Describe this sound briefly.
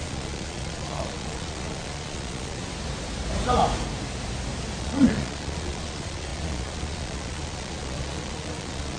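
A few short shouted vocal calls, some sliding up in pitch.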